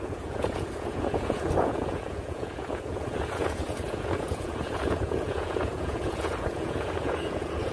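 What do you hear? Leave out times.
Wind rushing over a bicycle-mounted phone's microphone, with road rumble and a few short knocks from bumps while riding.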